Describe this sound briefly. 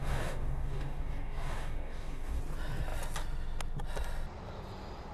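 A woman's gasping breaths over the low rumble of a car cabin.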